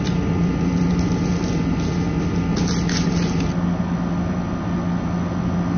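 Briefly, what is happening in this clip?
Hands handling and unwrapping a cardboard headphone box and its plastic wrap: scattered crinkles, taps and scrapes over a steady low hum.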